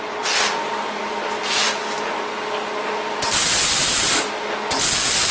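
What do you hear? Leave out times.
Welding arc crackling in a series of tack welds on a steel mowing deck.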